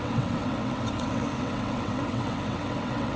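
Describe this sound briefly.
A few sharp metallic clicks and taps as a small screwdriver is handled and fitted to a saddle intonation screw on an electric guitar's bridge, over a steady background hum.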